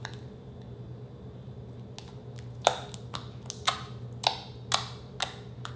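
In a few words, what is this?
slime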